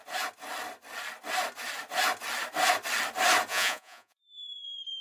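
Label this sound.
saw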